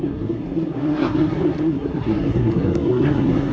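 A road vehicle driving by on the adjacent road: a steady engine and tyre drone with a strong hum.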